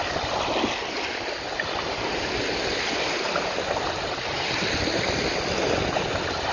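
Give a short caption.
Black Sea waves washing onto the shore.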